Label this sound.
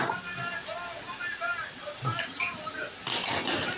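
container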